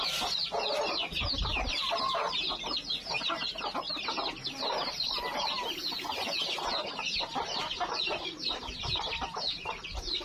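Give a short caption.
A flock of free-range village chickens (ayam kampung): many chicks peeping without pause, with hens clucking over them.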